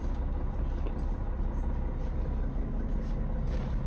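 Coach bus engine running, a steady low rumble with a faint steady hum, heard inside the passenger cabin.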